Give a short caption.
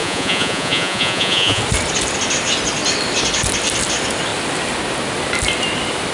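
Male western capercaillie giving its lek display.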